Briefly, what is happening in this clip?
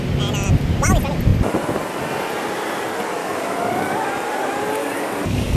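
BMW 640i's 3-litre turbocharged six-cylinder engine running and revving, the sound changing abruptly several times.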